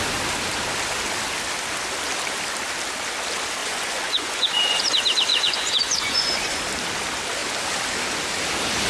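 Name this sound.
stream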